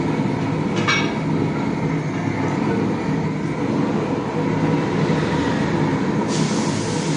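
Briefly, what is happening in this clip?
Long-handled LPG torch burning steadily with a continuous roar as its flame heats a dented alloy wheel rim to soften it for straightening.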